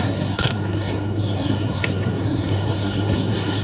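A sharp metallic click about half a second in and a couple of lighter clicks, from a hand working the tight oil-screen cap under a Honda Ruckus scooter's engine. Faint bird chirping and a steady low hum run underneath.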